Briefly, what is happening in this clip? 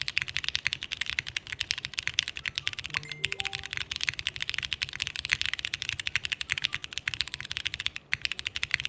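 Fast, steady typing on a 60% mechanical keyboard with vintage Cherry MX Brown switches on a polycarbonate plate, GMK keycaps and 30A O-rings: a dense stream of keystroke clacks with brief pauses.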